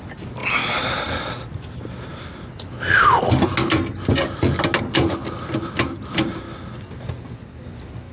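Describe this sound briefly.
Pipe wrenches on a rooftop gas pack's gas valve, turning it off its threaded gas pipe: metal clicks and a brief scrape.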